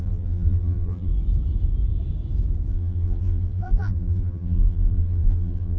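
Steady low rumble of road and engine noise heard inside a car's cabin.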